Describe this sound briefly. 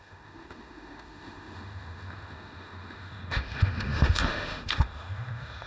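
Snowboard sliding and scraping over packed, groomed snow, a steady rushing noise on the action camera's microphone.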